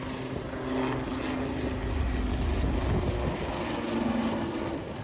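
Royal Navy AW159 Wildcat helicopter flying past: main rotor and twin turboshaft engines running, with a steady engine hum over a deep rotor rumble. It grows louder from about half a second in, is loudest around the middle as it passes closest, and eases off near the end.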